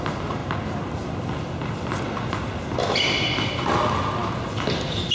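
A tennis ball is bounced several times on an indoor hard court before a serve, a short sharp knock every half second or so. Two high squeaks follow, about halfway through and, louder, near the end.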